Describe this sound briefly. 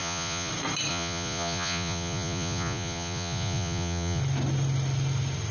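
Chicken pieces sizzling in hot oil in a metal pot as they are stir-fried to sear and firm the meat, with utensils clicking and scraping against the pot. The sizzle gradually dies down as the cold meat cools the pan.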